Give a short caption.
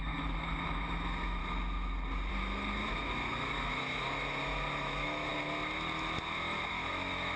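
Dirt-track race car engine heard from inside the cockpit at racing speed, its pitch climbing on the straights and dropping off into the turns, lap after lap. A steady high buzz and a heavy low rumble run under it.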